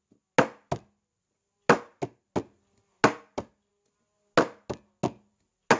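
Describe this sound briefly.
Cup-game rhythm beaten out by hand on a tabletop with an upside-down drinking glass.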